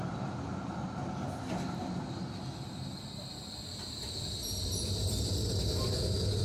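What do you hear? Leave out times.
Melbourne B-class articulated tram approaching on its rails.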